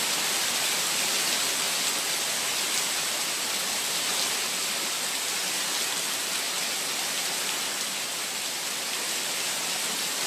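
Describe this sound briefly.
Rainwater from a heavy downpour rushing down stone steps in sheets and gushing over a ledge: a steady rush of water.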